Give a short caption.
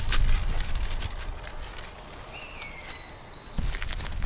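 Rustling and crackling of a bundle of dry twigs as it is carried and handled, with footsteps on dry leaf litter.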